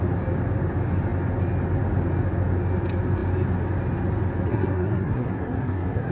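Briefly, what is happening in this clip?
Car driving on a wet road, heard from inside the cabin: steady engine and tyre noise.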